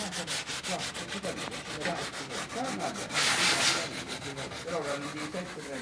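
Hand sanding block rubbed quickly back and forth along the edge of a wooden panel, about eight short strokes a second with a louder, longer stroke a little past three seconds in, smoothing the freshly applied veneer edge banding flush.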